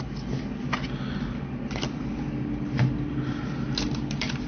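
Pokémon trading cards handled and laid down onto stacks: a scattering of light, separate clicks and taps of card against card.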